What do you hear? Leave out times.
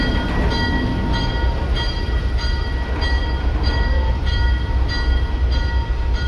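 Slow freight train passing behind an ALCO S6 switcher: a railroad bell rings steadily in quick, even strokes over the low rumble of the locomotive and the rolling freight cars.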